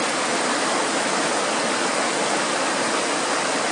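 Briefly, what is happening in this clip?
Shallow mountain stream rushing steadily over stones and small rapids.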